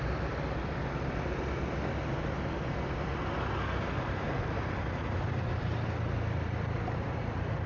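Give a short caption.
Steady road traffic noise from a busy highway: vehicle engines and tyres.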